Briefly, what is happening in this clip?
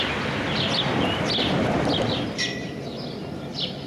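Small birds chirping, many quick high calls one after another.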